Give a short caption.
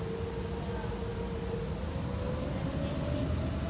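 Inside a 2022 Gillig Low Floor Plus 40-foot CNG transit bus under way: a steady drone of the natural-gas engine and road noise.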